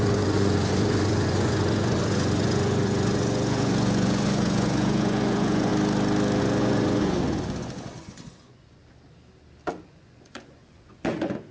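Honda HRX217 walk-behind mower engine running steadily under load while cutting tall, thick grass with the chute partly open to bag and mulch at once. About seven seconds in, its pitch drops and it winds down to a stop. A few sharp clicks and knocks follow as the grass bag is unlatched and lifted off.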